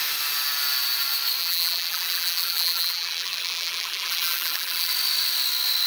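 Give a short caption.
Angle grinder with a cutoff wheel cutting through the copper bars of a large motor armature.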